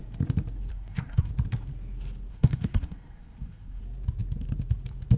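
Typing on a Microsoft Wedge Bluetooth keyboard: irregular runs of key clicks as a name is typed out, over a low steady hum.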